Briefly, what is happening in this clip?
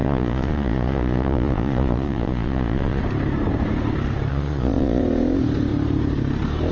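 Enduro motorcycle engine running continuously under load, its revs rising and falling as it is ridden.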